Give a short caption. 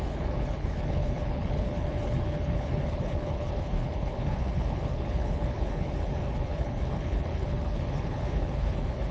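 Steady highway driving noise from a moving car, tyres and wind, as a Peterbilt semi-truck drives alongside in the next lane. The drone stays even throughout.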